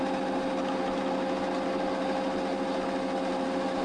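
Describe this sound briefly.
Steady machine hum that never changes, with a constant low drone and a clear higher tone, most likely the running noise of the gear playing back the silent 8 mm film.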